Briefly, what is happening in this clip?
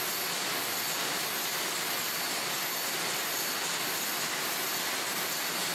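Automatic pocket envelope making machine running at production speed: a steady mechanical clatter of rollers, folding and feeding mechanisms, with a faint even beat.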